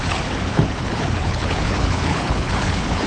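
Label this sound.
wind and water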